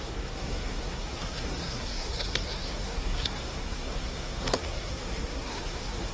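Insects droning with one steady, high-pitched tone over a rural outdoor hush. A few faint sharp clicks come about two and a half, three and a half and four and a half seconds in.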